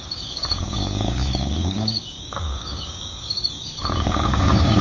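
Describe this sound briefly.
Farmyard ambience.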